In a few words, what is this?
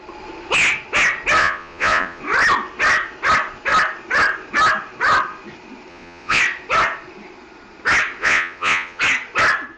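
dog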